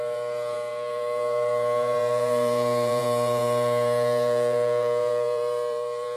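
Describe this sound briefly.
Mid-to-late-1950s Federal Signal Thunderbolt 1000T (three-phase 1000AT) siren with a 4/5 chopper, held at full speed as a steady two-note tone.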